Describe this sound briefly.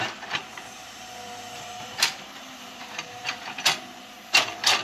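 Tracked hydraulic excavator digging into rocky, sandy ground, its engine running steadily under a string of sharp knocks and clatters as the steel bucket strikes and scrapes through stones.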